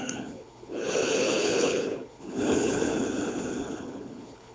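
A person breathing slowly and audibly: the end of one breath, then two long breaths of about one and two seconds, with short pauses between them.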